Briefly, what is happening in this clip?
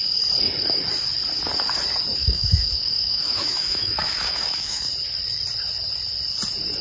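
Steady evening insect chorus, a constant high-pitched drone, with soft rustling of long grass and a couple of faint low bumps.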